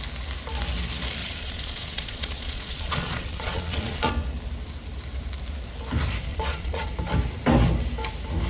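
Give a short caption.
Silicone spatula scraping caramelized onions out of a cast-iron skillet into a bowl, with scattered light knocks against the pan and bowl over a faint sizzle from the hot pan.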